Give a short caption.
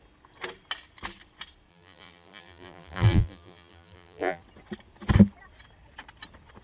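Logs knocking and thudding as a log is levered over on a log pile.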